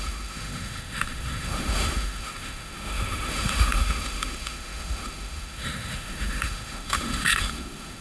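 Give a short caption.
Snowboard sliding and turning through deep powder snow, a swishing hiss that swells and fades with each turn, over deep wind rumble on the microphone. A few sharp clicks cut through.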